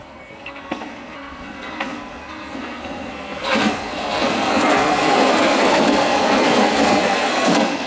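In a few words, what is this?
train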